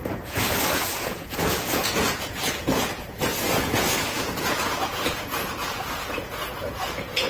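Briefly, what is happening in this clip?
Paper napkin rustling and crinkling as hands are wiped with it.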